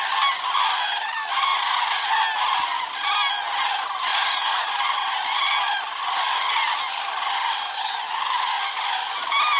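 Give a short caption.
Flocks of common cranes calling in flight: a dense, continuous chorus of many overlapping bugling calls.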